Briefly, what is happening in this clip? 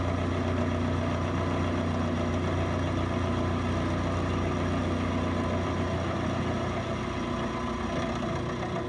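Milling machine running.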